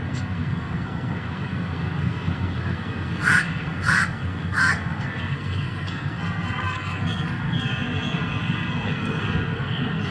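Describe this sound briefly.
Crows cawing outdoors.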